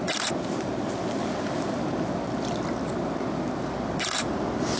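A camera shutter firing twice, two short clicks about four seconds apart, over a low steady background noise.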